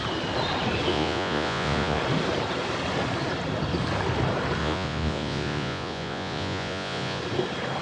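Steady rush of water and wind aboard a yacht moving slowly along a canal, with wind buffeting the microphone.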